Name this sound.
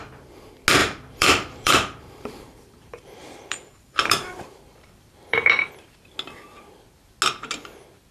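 hammer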